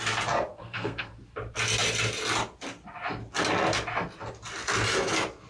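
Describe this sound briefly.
Threaded water fitting being screwed into a tiled wall in several turns: bursts of scraping and grinding as it bears against the ceramic tile, whose glaze is flaking around the hole rather than cracking.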